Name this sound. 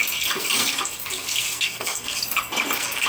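frying oil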